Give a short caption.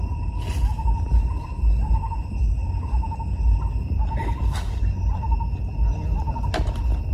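Forest insects calling.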